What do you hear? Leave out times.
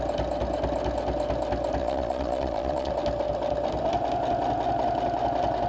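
Domestic sewing machine running at speed for free-motion quilting, a steady motor whine over the rapid needle stitching.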